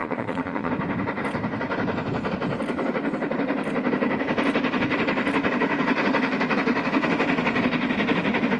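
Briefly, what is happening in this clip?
Three-cylinder LMS Royal Scot class 4-6-0 steam locomotive 46100 approaching with its train, its exhaust and the rail noise growing steadily louder.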